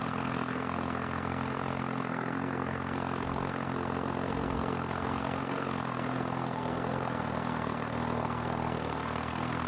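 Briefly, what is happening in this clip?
New Holland 5620 tractor's diesel engine working under load in fourth medium gear, pulling a tillage implement through the soil, its modified fuel pump letting it hold its revs.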